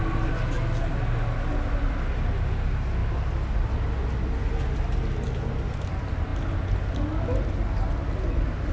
balk: radhuisstraat/van swinderen straat - the city, the country & me: sound walk
evening market, sound walk
the city, the country & me: july 24, 2015